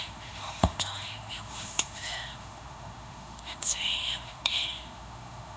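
A person whispering in short, breathy bursts, with a sharp click about half a second in.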